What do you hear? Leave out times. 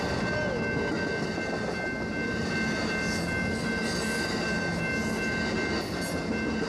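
Double-length Amtrak passenger train passing at speed: a loud, steady rush of wheel and rail noise, with a few steady high tones held through it.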